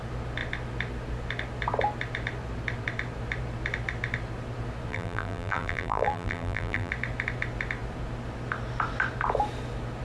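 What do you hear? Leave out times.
Computer keyboard being typed on in bursts of quick clicks.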